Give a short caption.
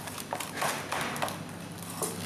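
Plastic rice paddle and fingers pressing and spreading cooked sticky rice over a plastic-wrapped metal tray: scattered soft taps, knocks and scrapes.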